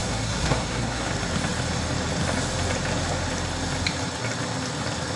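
Pot of chicken feet and braising liquid boiling steadily, with a low hum that drops away about three and a half seconds in and a few faint clinks of a spoon against a jar.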